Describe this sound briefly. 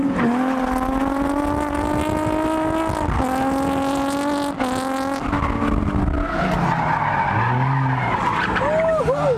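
Nissan 350Z drift car's engine revving hard during a tandem drift, heard from inside the cabin, with the tyres squealing and skidding. The revs climb and fall again and again, dropping deeply several times as the car changes direction.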